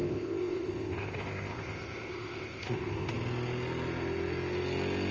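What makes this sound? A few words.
electric motor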